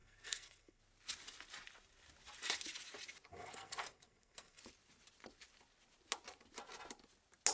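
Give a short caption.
Handling noises while the Airmatic compressor's small plastic air filter is fitted by hand: irregular rustling of gloved hands and plastic.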